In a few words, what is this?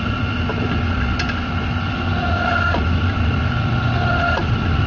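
wheel straightening machine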